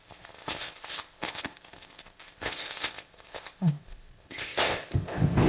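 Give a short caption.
Thin plastic supermarket carrier bag crinkling and rustling in several short bursts as its tied knot is worked at and pulled open.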